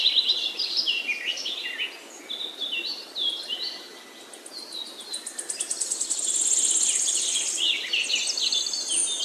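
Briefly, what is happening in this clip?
Songbirds singing.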